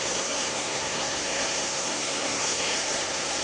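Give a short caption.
Homemade turbo stove (a barrel stove fitted with a turbocharger) running with a steady, loud rushing hiss like a small jet engine.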